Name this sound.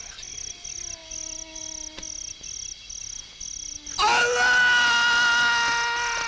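insects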